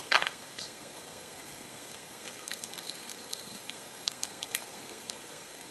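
Cat scooping dry kibble out of a steel bowl with its paw, a short rattle of pellets against the metal about a third of a second in, then crunching the kibble with scattered small sharp clicks.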